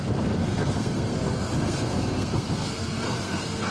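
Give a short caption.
Hitachi crawler excavator working: its diesel engine runs steadily under a held hydraulic whine, with a few clanks and knocks as the bucket digs and dumps sand and rock.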